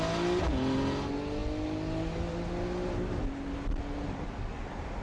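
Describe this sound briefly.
A Porsche sports car's engine heard from inside the cabin, pulling hard through the gears: its pitch climbs and drops back at each gear change, several times.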